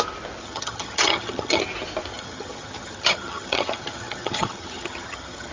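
Handling noise of small circuit boards and multimeter test leads on a wooden tabletop: about half a dozen sharp, irregular clicks and knocks as parts are picked up and set down.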